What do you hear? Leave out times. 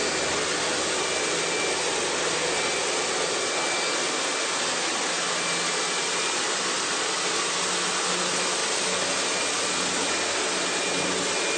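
Kärcher K2 Basic electric pressure washer running steadily under load: a loud, even hum from its motor and pump under the hiss of the water jet from its rotary-nozzle lance striking car bodywork.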